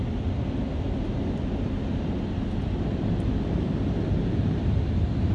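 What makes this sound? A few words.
car wash dryer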